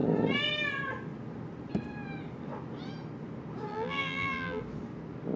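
Kitten meowing repeatedly while a hand holds it down: about five drawn-out meows, the loudest just after the start and again near the end, with fainter ones in between. A single soft click sounds about one and a half seconds in.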